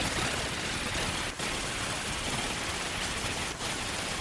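Angle grinder with an abrasive disc grinding a steel block held in a vise: a loud, steady, hissing grind. It lets up for a moment twice, about one and a half seconds in and near the end.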